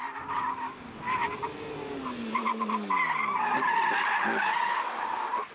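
Rally car's tyres skidding and squealing as it brakes hard into a corner, while the engine note falls steadily as the car slows. The sound cuts off sharply near the end.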